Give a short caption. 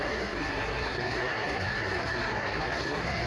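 Steady rushing, splashing water in an indoor swimming pool, with no single event standing out.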